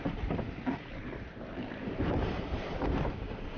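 Wind buffeting the microphone, with low rumbling and several dull knocks.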